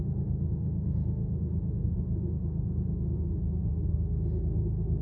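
Diesel locomotives of a loaded coal train working hard up a steep grade, heard as a steady low rumble with a humming tone.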